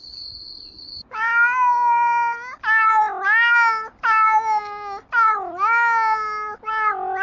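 Domestic cat meowing five times in a row: long drawn-out meows that dip in pitch and rise again. Before them comes a steady high beep lasting a little over a second.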